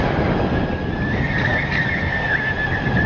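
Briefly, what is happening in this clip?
Sodi RTX electric go-kart running at speed: a steady high electric-motor whine over a rough rumble from the kart.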